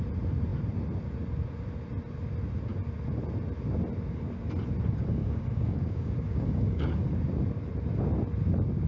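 A 2012 Kobelco crawler excavator's diesel engine running steadily while its hydraulics swing the arm and curl the bucket. Wind buffets the microphone.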